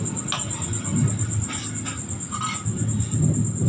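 Handling noises from a CRT TV's circuit board being moved about on a workbench: light rustling with a sharp click about half a second in and a few fainter ticks, over a steady high-pitched whine.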